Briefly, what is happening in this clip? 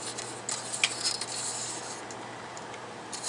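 Plastic model-kit sprues being handled and turned over: light plastic rattling and scraping in three short spells.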